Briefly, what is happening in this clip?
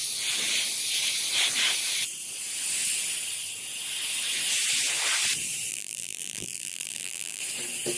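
Airbrush spraying paint: a steady high hiss that swells and fades several times.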